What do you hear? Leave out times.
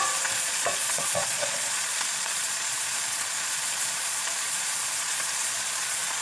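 Meatballs and green beans sizzling in oil in a frying pan, with a wooden spatula stirring and clacking against the pan again and again for much of the time.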